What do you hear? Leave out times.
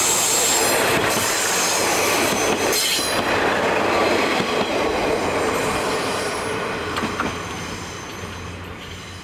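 KiHa 40 diesel railcar train approaching, passing close by and fading away: the diesel engine runs under the clatter of wheels over the rail joints, with a high wheel squeal as it takes the curve.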